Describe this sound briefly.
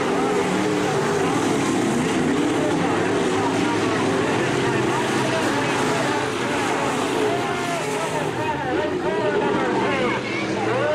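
A pack of dirt-track sport modified race cars running at race speed, many engines overlapping, their pitch rising and falling again and again as the cars lift and get back on the throttle through the turns and pass by.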